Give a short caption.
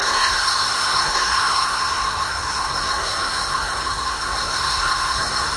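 Electric Copter X 250 RC helicopter's motor and rotors whining steadily.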